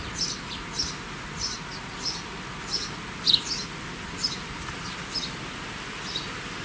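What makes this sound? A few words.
bird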